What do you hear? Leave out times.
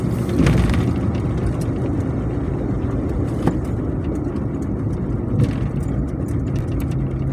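1993 Ford Explorer Sport's 4.0-litre OHV V6 and road noise heard from inside the cabin while driving, the engine note shifting a couple of times with throttle. The engine runs smoothly, with no knocking, pinging or hesitation, now that the deteriorating ECU behind its rich running and bad idle has been fixed.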